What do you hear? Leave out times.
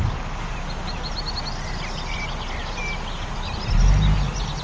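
Small birds chirping and singing in short repeated phrases throughout, over a steady outdoor background.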